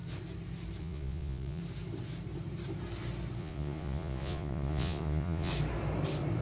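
Electric bakery dough mixer running with a steady low hum while flour is emptied from a sack into its bowl; in the second half the sack is shaken, giving a run of short swishing rustles about twice a second.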